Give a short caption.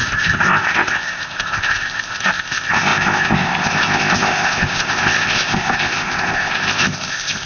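Mountain bike riding fast down a rough dirt trail: a steady rush of tyre and riding noise with frequent sharp knocks and rattles as the bike hits bumps.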